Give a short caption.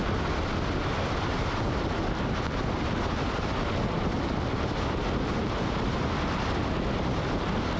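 Steady rumble and hiss of a car driving, tyre and wind noise at an even level with no breaks.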